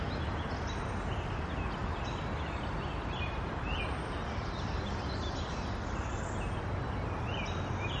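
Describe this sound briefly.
Small birds chirping in short, frequent calls over a steady low background rumble.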